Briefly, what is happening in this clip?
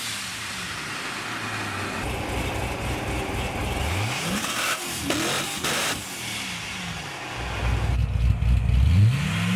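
Highly tuned Corvette Z06 V8, billed as 2000 hp, accelerating hard in several separate clips: the engine pitch climbs, drops sharply at gear changes and climbs again.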